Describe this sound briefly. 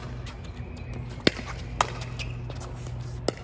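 A pickleball rally.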